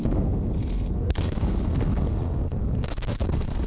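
Explosive demolition charges going off on a steel truss bridge pier. A loud, rumbling blast begins a quarter second in, with a sharp crack about one and a half seconds in and a rapid cluster of cracks near the end.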